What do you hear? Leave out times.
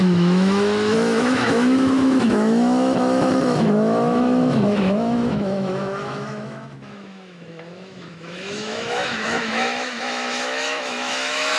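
Renault Clio Williams Group A rally cars' 2.0-litre four-cylinder engines at full throttle, the pitch repeatedly climbing and dropping through gear changes and lifts. There are three runs: the first builds to loud and fades.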